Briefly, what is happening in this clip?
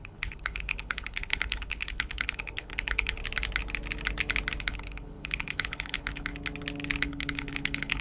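Steady fast typing on a KBDfans aluminum mechanical keyboard with lubed KTT Wine Red linear switches in an aluminum plate, o-ring gasket mounted: a dense run of keystroke clacks, broken by a few short pauses.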